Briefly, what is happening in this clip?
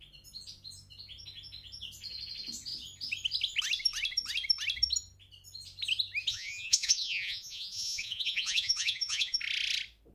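European goldfinch singing.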